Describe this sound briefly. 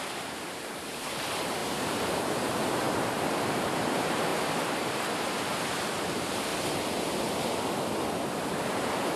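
Ocean waves washing in.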